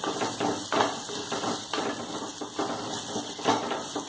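Wooden spatula stirring and scraping onion-tomato masala in a clay pot, in quick repeated strokes over a light frying sizzle, as the masala is sautéed with the chilli-spice paste.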